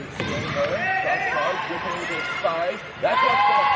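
Live indoor basketball play: sneakers squeak sharply on the hardwood court, the ball bounces, and players and the bench shout. The shouting and squeaks grow loudest near the end.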